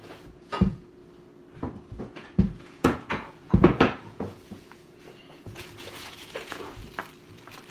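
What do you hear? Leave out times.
A few separate knocks and thumps on a table.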